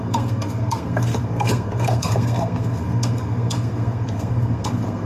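Irregular clinks and scrapes of a metal spoon as thick sweetened condensed milk is scooped out of its can into a saucepan, over a low steady hum.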